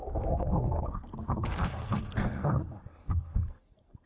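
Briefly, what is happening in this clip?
Water sloshing and gurgling, heard through a camera held underwater beside a boat.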